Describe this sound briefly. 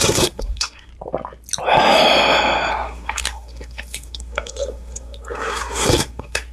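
Chewing and biting into a pan-fried dumpling, many short crunchy clicks.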